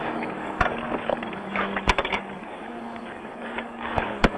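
Patrol car cabin noise while driving: a steady rush of road and engine noise with a low hum, broken by many scattered sharp clicks and crackles.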